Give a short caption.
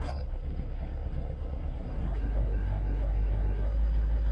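Wheel loader's diesel engine running, heard from the cab.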